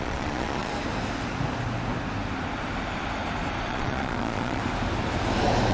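Street traffic: cars passing with a steady tyre-and-engine hiss and low rumble. One vehicle grows louder near the end.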